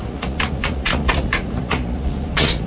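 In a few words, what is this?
computer mouse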